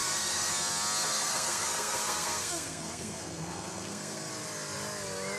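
Sport motorcycle engine revved hard and held high while the rear tyre spins and screeches on the tarmac in a burnout. About two and a half seconds in, the screech fades and the revs drop; near the end the engine climbs again.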